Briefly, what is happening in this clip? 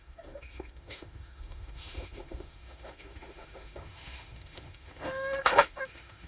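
Chicken clucking.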